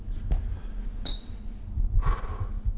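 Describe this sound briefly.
Clothes rustling as an armful of hoodies and jackets is handled and dropped in a pile, with two longer rustles and a few light knocks over a low rumble.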